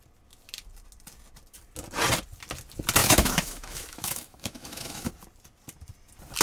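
Packing tape being ripped off a cardboard shipping box and the flaps pulled open: several tearing rips, the loudest about three seconds in, with rustling and scraping of cardboard between them.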